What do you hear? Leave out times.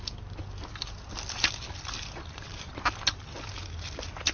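Close-miked eating sounds: chewing, lip smacks and many small sharp clicks as grilled fish and raw vegetables are eaten.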